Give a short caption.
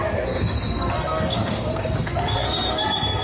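Basketball game sounds on a hardwood court.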